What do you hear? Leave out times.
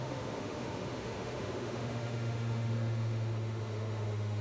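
Mitsubishi Lancer Evolution X's turbocharged 2.0-litre four-cylinder engine on a chassis dyno, tuned for 30% ethanol pump fuel and 1.9 bar boost.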